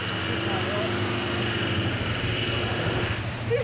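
Winch running steadily as it drags a stalled Land Rover Defender 110 through deep water: a low drone with a whine above it that stops shortly before the end.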